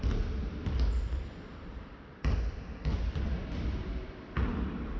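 Basketballs bouncing on a wooden sports-hall floor: irregular sharp thuds, with a smear of hall echo after each and a louder bounce about halfway through.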